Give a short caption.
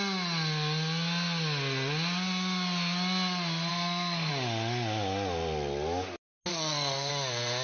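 Stihl chainsaw running at high revs while cutting wood, its pitch dipping sharply and recovering again and again as the chain bogs under load in the cut.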